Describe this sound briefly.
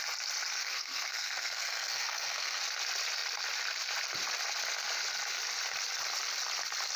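Semolina-coated Indian mackerel frying in hot oil in a pan: a loud, steady sizzle.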